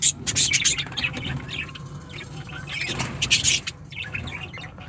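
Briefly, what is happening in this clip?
Budgerigar nestlings squawking in several short, harsh, rasping bursts while being handled in the nest pot.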